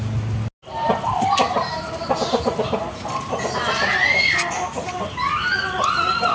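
Chickens clucking and calling, a string of short clucks with a few longer rising-and-falling calls. Before that, a steady low hum cuts off abruptly about half a second in.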